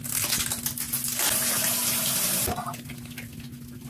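Water running from a tap into a sink, with one sharp knock about one and a half seconds in; the water stops a little before three seconds in.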